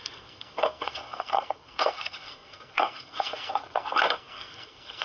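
Irregular clicks and clatter of metal sockets and a plastic socket organizer being handled, with a sharper knock about three and a half seconds in.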